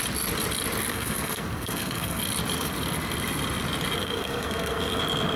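Kick scooter's wheels rolling on wet asphalt, a steady hiss that grows a little louder near the end as the scooter comes back closer.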